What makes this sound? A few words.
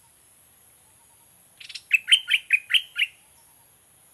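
bulbul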